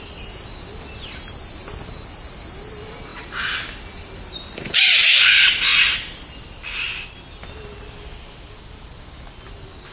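Forest birds calling: one loud, harsh, crow-like call about four and a half seconds in, lasting about a second, with softer harsh calls just before and after it and faint high chirps throughout. A steady high tone runs underneath and stops about three and a half seconds in.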